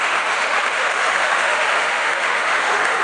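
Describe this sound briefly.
Audience applauding steadily, with dense clapping throughout.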